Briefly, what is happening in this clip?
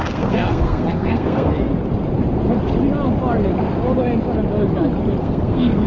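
Sea water sloshing and rushing around a camera held at the water's surface as people wade through a strong current, with wind buffeting the microphone.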